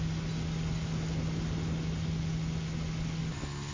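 Tiller-steered outboard motor on a small aluminium jon boat running steadily under way, a constant drone with a single strong note. The note shifts a little lower about three and a half seconds in.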